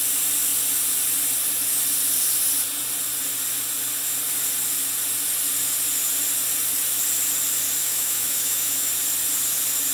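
Steady hiss with a faint low hum under it; the highest part of the hiss drops a little about two and a half seconds in.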